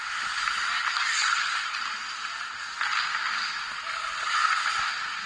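Ice hockey skate blades scraping and hissing across the ice in long strides, the scrape swelling and easing, with a fresh surge about three seconds in. A single sharp knock comes right at the start.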